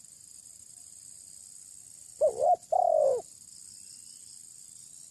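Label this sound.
dove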